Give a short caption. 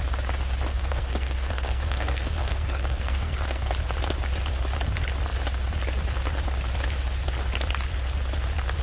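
Rain falling, with many single drops ticking on a surface over a steady hiss.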